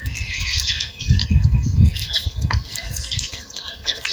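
Children eating noodles with chopsticks: soft mouth and chewing sounds with small clicks of the chopsticks, over a low rumble that fades out about three and a half seconds in.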